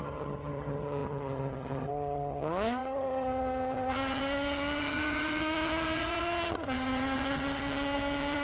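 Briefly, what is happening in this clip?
BMW M6's 5.0-litre V10 with an Eisenmann race exhaust and straight pipes, accelerating hard through the gears. The pitch climbs through each gear and drops at each shift, several times over.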